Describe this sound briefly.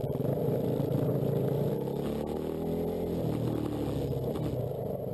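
Off-road trail motorcycle engines running and revving, rising in pitch several times as the throttle is opened, over a constant low rumble.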